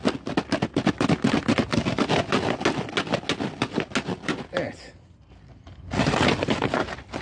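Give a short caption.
A Honda CB 125 E's roller drive chain being shaken in petrol inside a plastic drink bottle: a fast, loud clatter of metal links against the bottle walls as the petrol washes off the grime.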